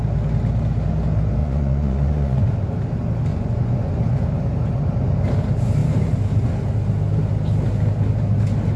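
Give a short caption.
Bus engine and road noise heard from inside the passenger cabin while the bus is under way: a steady, loud low drone.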